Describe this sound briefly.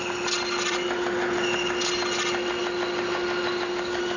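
Band saw running with a steady hum while its blade cuts through a bark-edged log section.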